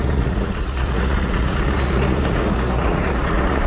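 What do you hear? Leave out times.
Loader's engine running steadily with a continuous low rumble while the machine carries a load on its forks.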